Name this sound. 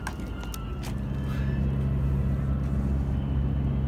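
engine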